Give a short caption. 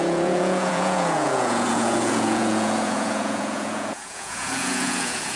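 A run of sports cars accelerating away one after another, the first a Bentley Continental GT convertible. Their engines rise and fall in pitch through the gear changes, and each pass breaks off abruptly.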